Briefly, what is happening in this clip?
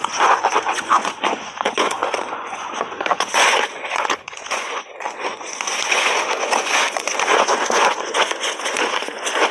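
Crunchy crushed ice dusted with matcha powder being bitten and chewed close to a clip-on microphone: a dense, continuous run of crackling crunches with no pauses of note.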